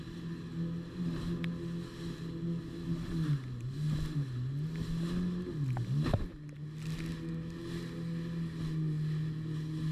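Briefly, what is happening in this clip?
Jet ski engine running at speed, its pitch dipping and climbing back several times as the throttle eases off and opens again over the waves.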